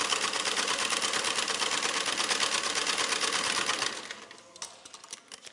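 Antique Singer sewing machine running fast with an even clatter as its needle punches a row of holes through a sheet of paper, perforating it for tear-off tickets. The run slows and stops about three and a half seconds in, followed by a few faint clicks.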